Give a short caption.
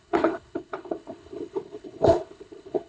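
Hand Phillips screwdriver backing screws out of the plastic top housing of a DeWalt DW735 thickness planer: scattered small clicks and ticks of the driver and screws.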